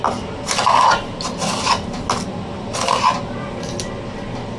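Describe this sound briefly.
Kitchen handling sounds: scattered clinks and taps of utensils and containers as salt and spices are added to a bowl of flour.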